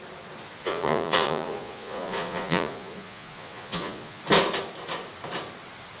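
Metal clunks and knocks from an air compressor's sheet-metal belt guard and its bolts as it is fitted back on and tightened with a wrench: a series of separate sharp knocks with some ringing, the loudest about four seconds in.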